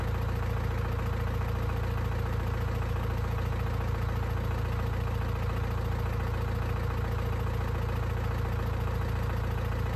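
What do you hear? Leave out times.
Diesel engine of a 1987 Case IH 845XL tractor idling steadily.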